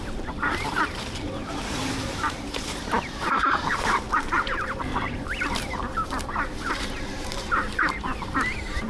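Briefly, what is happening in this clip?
Farmyard poultry clucking and calling in many short, scattered calls.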